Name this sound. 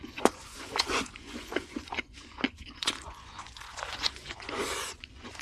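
chewing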